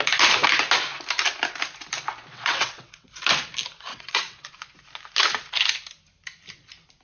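Clear plastic clamshell blister pack crackling and clicking in the hands as it is opened to take out a multi-tool, in a series of short, irregular crinkly bursts.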